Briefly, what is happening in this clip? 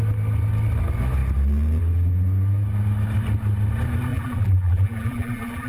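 Go-kart engine heard close up from the kart.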